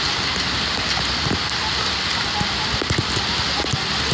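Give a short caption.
Water on a flooded street, a steady wash of noise with many sharp ticks and drips scattered throughout.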